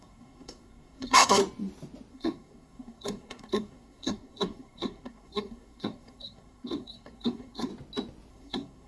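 Computerized sewing machine beeping at each press of its selection buttons: a run of short click-beeps, about two to three a second, as the stitch pattern is stepped through. A single louder clatter comes about a second in.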